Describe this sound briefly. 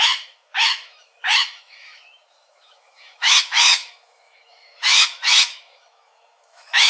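Rose-ringed parakeets giving harsh, shrill screeching calls in repeated bursts.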